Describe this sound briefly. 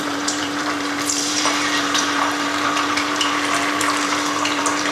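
Spice-marinated anchovies sizzling in hot coconut oil in a frying pan, a steady dense sizzle with sharp crackles scattered through it as more fish are dropped in.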